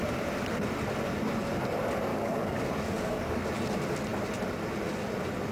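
Steady running noise of a Keikyu 600 series electric train heard from inside the front car, its wheels rumbling on the rails, with one sharp click just after the start.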